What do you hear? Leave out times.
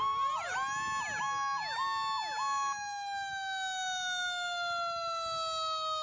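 Fire apparatus sirens.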